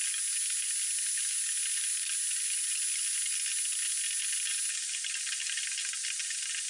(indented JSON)
{
  "title": "c/ San Cosme y San Damián, Madrid - 2014-02-03 Snow",
  "date": "2014-02-03 11:30:00",
  "description": "2014-02-03, Madrid. Snow falling on my roof window.Recorded with a pair of Jez Riley French's contact microphones.",
  "latitude": "40.41",
  "longitude": "-3.70",
  "timezone": "Europe/Madrid"
}